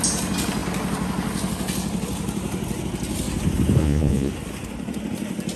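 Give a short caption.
Small engine of a site concrete mixer running steadily with a fast, even pulse.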